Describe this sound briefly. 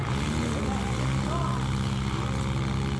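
Several compact demolition-derby car engines revving up and down at once, overlapping, with a few sharp crashes as the cars hit each other.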